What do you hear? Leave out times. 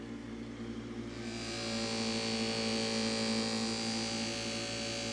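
Belt-driven buffing arbor running with a steady electric-motor hum.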